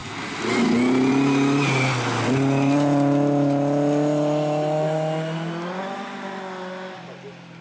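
Rally car passing on a gravel stage. Its engine is loud under acceleration as it arrives, with a hiss of gravel spray, and dips briefly in pitch about two seconds in. It then holds a steady drone that fades as the car drives away.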